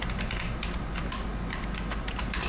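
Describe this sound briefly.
Typing on a computer keyboard.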